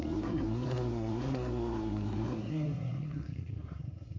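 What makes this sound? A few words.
motorcycle engine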